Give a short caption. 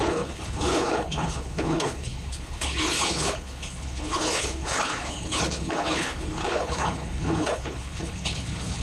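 A ladle scraping and knocking against the sides and bottom of a large metal cooking pot in irregular strokes as sticky-rice porridge is stirred, over a steady low hum.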